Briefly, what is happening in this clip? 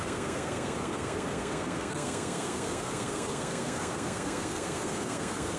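Ocean waves breaking and whitewater washing in.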